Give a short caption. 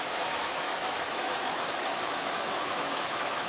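O gauge three-rail model trains, among them Lionel F3 diesels hauling passenger cars, running on the layout: a steady whir of wheels on rail and electric motors.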